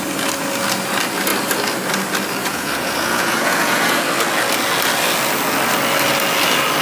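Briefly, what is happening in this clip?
H0-scale model Peter Witt trams running on the layout: a small electric motor whirring, with the wheels clicking over rail joints and points. The whir swells and fades as the cars pass close by.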